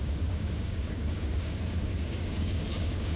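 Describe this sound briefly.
Freight cars of a Norfolk Southern mixed freight train rolling steadily past close by, their wheels on the rails making a continuous low rumble.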